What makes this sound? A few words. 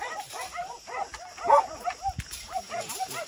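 dog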